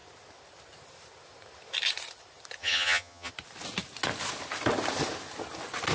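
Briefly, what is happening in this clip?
Scattered knocks and clicks.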